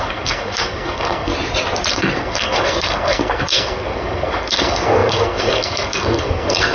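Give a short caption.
Close-miked chewing of soft idli soaked in sambhar, with many small wet mouth clicks and smacks.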